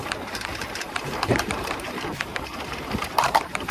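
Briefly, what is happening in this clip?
Wind buffeting the microphone over a steady rumble, with frequent small clicks and rattles, as heard while riding a mountain bike over a rough track.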